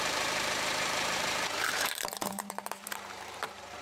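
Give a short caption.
A car tyre rolls over plastic toy cars one after another. Each crush is a short cluster of sharp cracks and crunches of breaking plastic, about five in all, with steady car engine and tyre noise between them.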